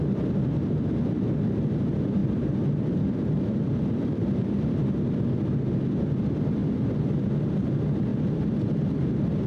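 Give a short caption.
Steady cabin noise inside an Embraer E170 climbing out after takeoff: an even, low rush from its two CF34 turbofan engines and the air streaming past the fuselage, heard from a seat beside the wing, with no change in pitch or level.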